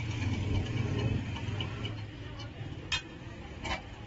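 Woodworking machine's motor giving a low hum that fades out about two and a half seconds in, with faint ticking, then two sharp clicks near the end.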